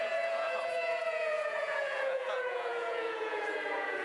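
A loud, long siren-like tone with many overtones, sliding slowly down in pitch across the whole stretch, with faint crowd chatter under it.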